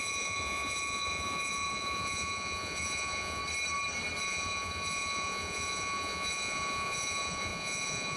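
B&O diesel locomotive running steadily: a constant low engine rumble with a steady high whine over it.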